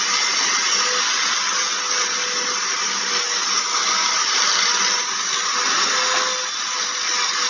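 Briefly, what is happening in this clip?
Steady machine noise in a workshop.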